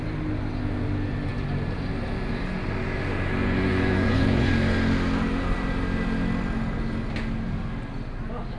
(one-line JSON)
{"title": "Binhai 1st Rd., Gushan Dist. - At the intersection", "date": "2014-05-14 13:59:00", "description": "At the intersection, Very hot weather, Traffic Sound", "latitude": "22.62", "longitude": "120.27", "altitude": "8", "timezone": "Asia/Taipei"}